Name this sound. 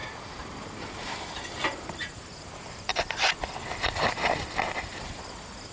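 insects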